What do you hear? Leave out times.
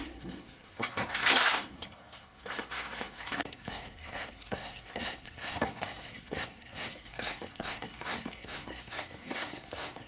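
Peeled cassava root grated by hand on a flat metal grater over a steel pot.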